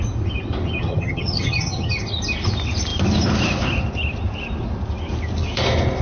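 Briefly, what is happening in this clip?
Outdoor background of small birds chirping, with scattered knocks and rustles from handling close to the microphone.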